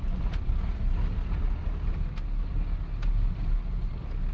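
Steady engine and road rumble of an off-road vehicle being driven, heard from inside its cabin, with a few sharp clicks or knocks from the body over the road.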